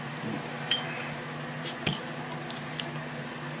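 Metal crown cap being pried off a glass soda bottle: a few small metallic clicks and clinks, the sharpest about two seconds in as the cap comes free.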